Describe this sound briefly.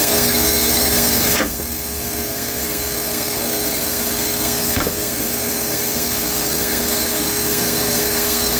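Wood-Mizer LX250 bandsaw sawmill running, its blade sawing through a large horse chestnut log with a steady hum and hiss.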